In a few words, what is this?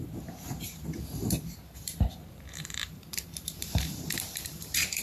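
handling noise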